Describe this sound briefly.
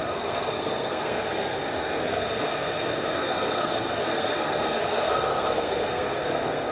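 Pratt & Whitney F135 turbofan of a taxiing F-35A Lightning II running at low power: a steady jet whine with several high tones over a rushing hiss.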